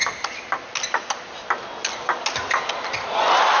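Table tennis rally: the plastic ball clicks sharply off rubber-faced bats and the table, about a dozen hits a few tenths of a second apart. Near the end, as the rally finishes, crowd cheering and applause swell up.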